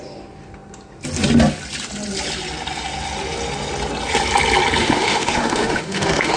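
Tap water running into a small steel saucepan in a stainless-steel sink, rinsing it out. It comes on suddenly with a loud splash about one and a half seconds in, then runs steadily as the pan fills.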